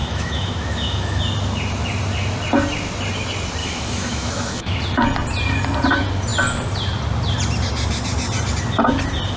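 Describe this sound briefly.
A songbird outdoors singing a repeated phrase of quick high notes, several times over, above a steady low background hum. Now and then a sharp knock sounds as birds land on and leave the metal feeder perch.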